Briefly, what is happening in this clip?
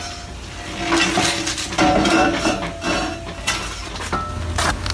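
Scattered metallic clanks and light knocks, some briefly ringing, from a hand truck's steel tube frame and welded steel toe plate as it is handled and tilted.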